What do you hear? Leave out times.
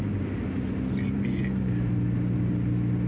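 Car engine hum and tyre noise heard from inside the cabin while driving at road speed.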